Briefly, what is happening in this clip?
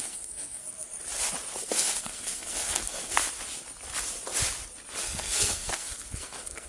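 Footsteps on rough ground, irregular and unhurried.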